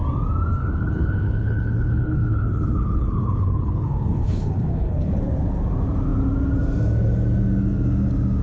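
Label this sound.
siren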